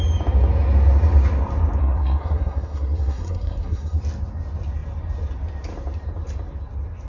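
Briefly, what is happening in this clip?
Scissors snipping dry, browned leaves off a peace lily, heard as a few scattered sharp clicks with leaf rustling between them. A steady low hum runs underneath.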